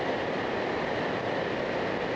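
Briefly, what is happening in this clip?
A motorcycle under way.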